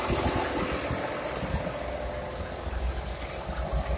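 Caterpillar D6 dozer's diesel engine idling steadily, with a couple of light clicks near the end.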